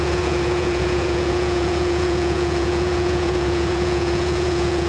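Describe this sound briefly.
GE P32AC-DM diesel locomotive idling at close range: a loud, steady hum with a low drone.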